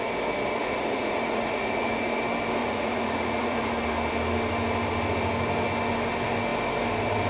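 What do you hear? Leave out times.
Electric air pump running steadily as it inflates an air mattress.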